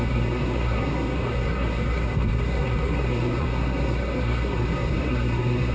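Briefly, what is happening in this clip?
Steady electrical hum from a 29-gallon Biocube reef aquarium's running equipment.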